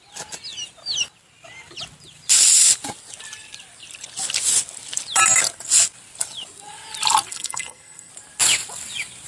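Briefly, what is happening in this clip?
Chickens clucking in the background, with occasional sharp knocks and clatters from hands-on cooking work.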